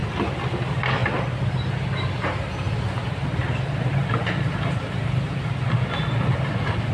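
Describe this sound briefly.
A Kobelco hydraulic excavator's diesel engine running steadily.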